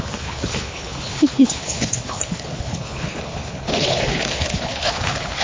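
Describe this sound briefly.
Wind buffeting the microphone over a grazing flock of sheep.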